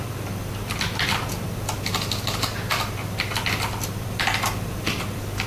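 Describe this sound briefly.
Computer keyboard typing: irregular bursts of quick keystroke clicks with short pauses between them, over a steady low hum.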